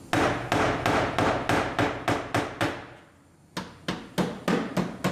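Hammer blows on the crumpled sheet metal of a Lexus IS 250's rear wheel opening (dog leg), about three a second with a short ring after each, a brief pause a little past halfway, then the blows resume. The panel is held under tension by a hydraulic pulling clamp while its kinks are hammered out.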